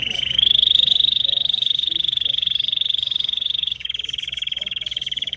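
Domestic canary singing a long run of rapid rolling trills, each held for a second or more. The pitch steps up about half a second in and drops back a little about three and a half seconds in.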